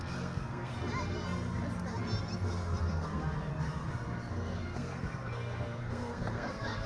Broad Street, Reading, UK - Christmas on Broad Street Soundwalk (West to East)
A short soundwalk from the pedestrianised section of Broad Street in Reading from west to east, passing the Salvation Army band, buskers, small PAs on pop-up stalls and RASPO steel pan orchestra. Binaural recording using Soundman OKM Classics and windscreen 'ear-muffs' with a Tascam DR-05 portable recorder.